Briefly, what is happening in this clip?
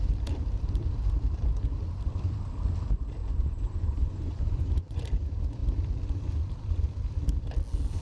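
Wind rumbling on a bike-mounted camera's microphone while a bicycle rides over grass, with scattered clicks and rattles from the bike.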